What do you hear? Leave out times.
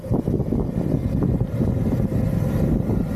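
Off-road vehicle engine running under rough, noisy driving, with wind buffeting the microphone.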